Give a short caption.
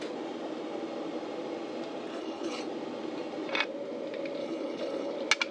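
Metal spatula clacking and scraping against a steel wok.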